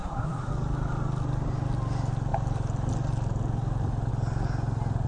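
Suzuki GS150 motorcycle's single-cylinder four-stroke engine running steadily at an even speed as the bike is ridden.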